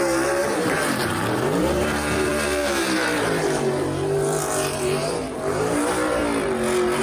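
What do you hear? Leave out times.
NASCAR Cup car's V8 engine revved up and down again and again during a burnout, with the rear tires spinning on the track.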